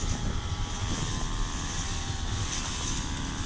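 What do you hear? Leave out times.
Small engine of a motorised garden trimmer running steadily, under wind rumbling on the microphone.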